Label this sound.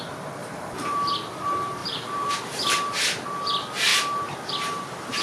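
bird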